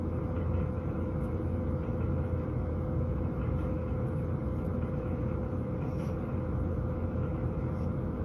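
Warm-air fan heater running: a steady whir with a low hum and a faint, even tone.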